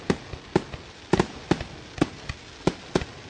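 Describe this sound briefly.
Fireworks display.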